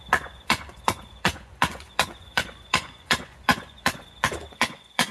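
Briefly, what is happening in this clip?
Small carving axe chopping a Banksia wood spoon blank on a chopping stump.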